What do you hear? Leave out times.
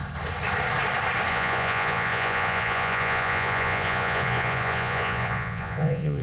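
A large theater audience applauding.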